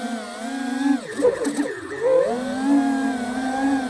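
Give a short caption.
Radio-control model plane's motor and propeller heard from on board, the pitch rising and falling constantly with the throttle.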